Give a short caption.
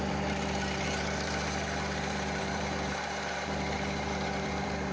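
Ditch Witch SK850 mini tracked loader running steadily under load while its hydraulic stump grinder attachment chews into a tree stump.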